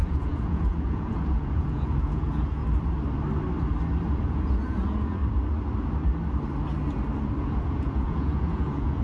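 Cabin noise in a Swiss Airbus A220-100 rolling out on the runway after landing: a steady low rumble from the wheels on the tarmac under the running Pratt & Whitney PW1500G geared turbofans, with a wavering low hum.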